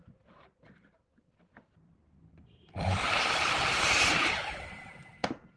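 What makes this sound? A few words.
power tool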